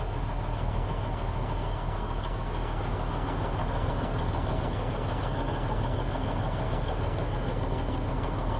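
Fuel truck's engine idling steadily, heard from inside the cab.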